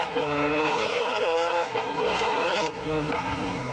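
Yamaha XJ6's 600 cc inline-four running loud through a straight-through open pipe with no muffler, holding a steady note with two brief dips. About three seconds in the throttle closes and the steady note gives way to a rougher off-throttle sound.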